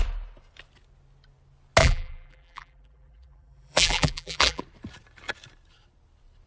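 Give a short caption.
Axe blows splitting firewood.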